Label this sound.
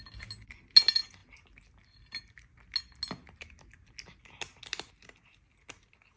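cat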